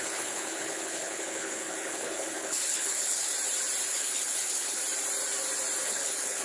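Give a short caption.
Sawmill saw driven by a Mitsubishi Fuso truck diesel engine, running steadily while it cuts teak wood. The noise shifts abruptly several times.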